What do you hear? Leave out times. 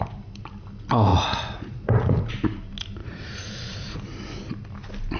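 Close-miked gulping and swallowing of cold mango juice from a glass, a run of sips and swallows with wet mouth clicks.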